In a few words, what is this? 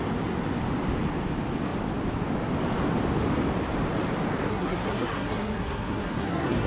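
ocean waves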